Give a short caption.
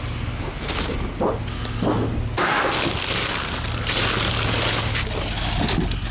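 Trash being rummaged through in a steel dumpster: cardboard boxes and packaging shuffled, tossed and crumpled, with irregular rustles, knocks and clatters, over a steady low hum.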